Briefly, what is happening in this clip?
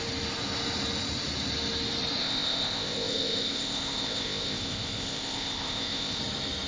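TIG (argon) welding arc running on a metal pipe joint as a tack weld is laid.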